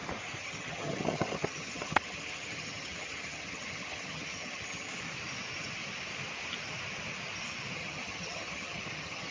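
Steady rushing water noise of a waterfall, with a few light knocks about one and a half seconds in. Near the end the sound changes to a brighter hiss with thin, steady high tones.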